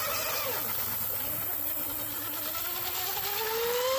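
Electric motor whine of a brushless RC outrigger boat on a 4S lipo, running at speed across the water. The pitch drops about half a second in, then climbs steadily from about two seconds in as the boat speeds up again.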